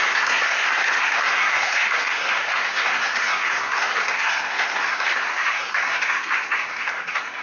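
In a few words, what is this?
audience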